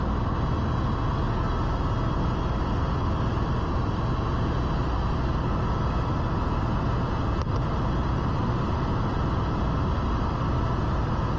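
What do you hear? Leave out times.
Tour helicopter in flight, heard from inside the cabin: a steady, loud drone of engine and rotor with a constant whine over it, unchanging throughout.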